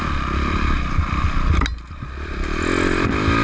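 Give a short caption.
Dirt bike engine running and revving up and down through tight trail riding, with the bike rattling and brush scraping past.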